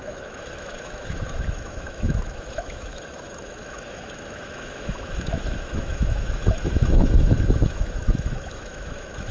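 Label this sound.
wind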